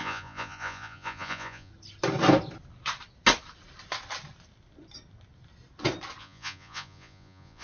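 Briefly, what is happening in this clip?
Cast-iron stove-top rings and lids clanking and scraping as they are lifted and set in place with a metal lid lifter. The knocks come one by one with pauses between them.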